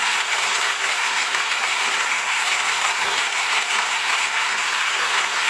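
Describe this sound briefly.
Milling machine spindle running with an end mill cutting the bore of a 4340 chromoly steel gear blank while the rotary table is turned by hand: a steady machining noise with a few held tones.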